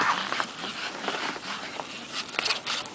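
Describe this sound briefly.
Dogs romping in snow: a steady scatter of crunching and scuffling.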